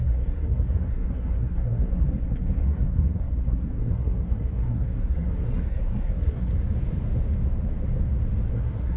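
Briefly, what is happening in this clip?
Scania S500 truck cruising on a wet road, heard from inside the cab: a steady low drone of engine and tyres.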